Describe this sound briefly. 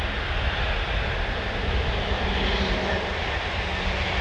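Class 66 diesel locomotive hauling a railhead treatment train past, its two-stroke V12 engine making a steady low hum under wheel and rail noise.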